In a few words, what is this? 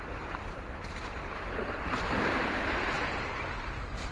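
lake waves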